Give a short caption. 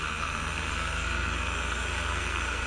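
Paramotor engine and propeller running steadily in flight, its pitch wavering slightly.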